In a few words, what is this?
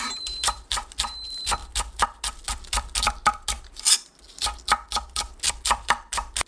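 knife chopping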